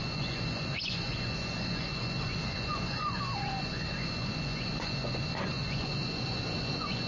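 Outdoor nature ambience: insects keep up a steady high drone with one constant shrill tone, and a bird gives a short call that falls in pitch, twice. A brighter chirp comes about half a second in, and two sharp clicks come a little past the middle.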